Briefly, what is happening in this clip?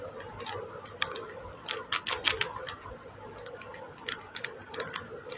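Close handling noise.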